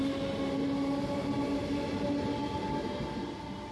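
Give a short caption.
Electric multiple-unit local train pulling out and gathering speed past: wheels rumbling on the rails under a motor whine that slowly rises in pitch.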